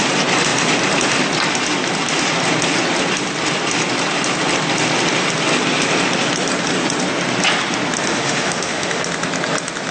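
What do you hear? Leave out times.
Plastic card automatic packaging machine running: a steady, dense mechanical clatter made of many fast small clicks, with a few sharper clicks standing out now and then.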